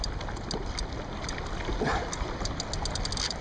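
Water lapping against a kayak's hull, with a low rumble of wind on the microphone and scattered light clicks that come thicker near the end.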